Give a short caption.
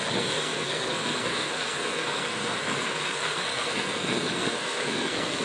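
Steady jet-turbine whine with a high, even tone from an RAF Lockheed L-1011 TriStar as a tug tows it slowly along the taxiway.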